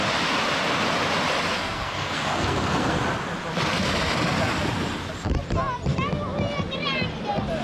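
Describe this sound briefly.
Loud, steady low rumble of wind buffeting the microphone while moving along a road.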